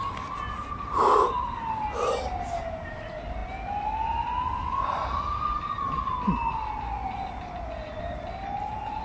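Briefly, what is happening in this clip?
Emergency vehicle siren wailing.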